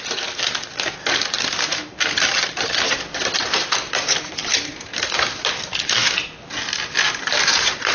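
Aluminum foil being unwrapped by hand, crinkling and crackling in quick, irregular bursts.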